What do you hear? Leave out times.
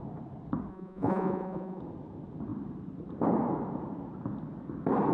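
Tennis rally in an indoor hall.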